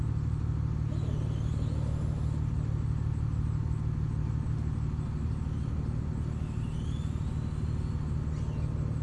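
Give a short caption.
Bucket truck's engine running steadily, a constant low drone. A few bird chirps come and go above it.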